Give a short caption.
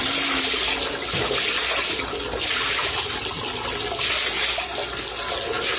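Water running hard from a wall pipe and splashing onto a concrete floor while a plastic basin is rinsed and tipped out.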